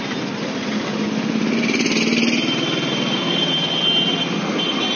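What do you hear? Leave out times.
Busy street traffic: nearby vehicle engines, auto-rickshaws and motorbikes, idling and running steadily.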